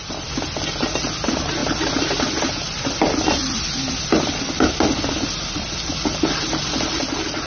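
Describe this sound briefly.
Onion-tomato masala with chilli powder sizzling in oil in a metal kadai, being fried and stirred until the chilli powder loses its raw smell.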